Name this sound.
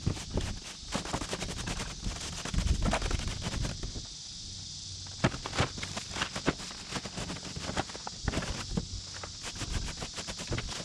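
spray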